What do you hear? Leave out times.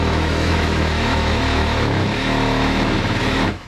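Cordless DeWalt reciprocating saw cutting through wood framing, loud and rough.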